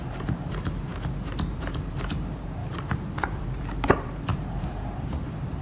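Playing cards being handled and dealt onto a felt table: a string of light, irregular clicks and flicks, the loudest a sharp snap about three and a half seconds in, over a low steady hum.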